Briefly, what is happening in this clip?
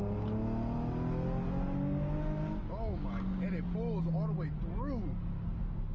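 Nissan 350Z's 3.5-litre V6, freshly tuned, heard from inside the cabin pulling through the gears of its manual gearbox.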